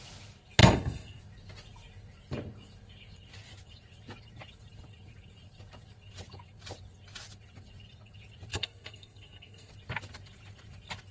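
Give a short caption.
Kitchen knife cutting broccoli on a wooden cutting board: irregular sharp taps and clicks of the blade meeting the board.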